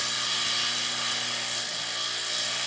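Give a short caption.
Two short sprays of cutting lubricant.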